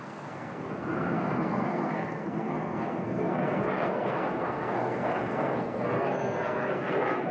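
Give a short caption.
Jet noise of an F-16 fighter's single afterburning turbofan during a display pass.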